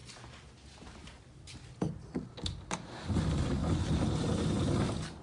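A door being opened: a few sharp clicks and knocks, then a low rumble for about two seconds that cuts off before the end.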